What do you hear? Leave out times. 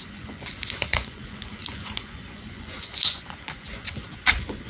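Small plastic parts being handled and fitted by hand.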